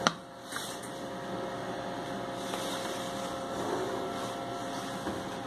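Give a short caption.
Steady electrical hum of commercial kitchen equipment.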